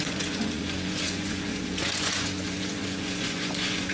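Plastic bags of foam slime beads rustling and crinkling as the beads are shaken out, with a louder rustle about two seconds in, over a steady electrical hum.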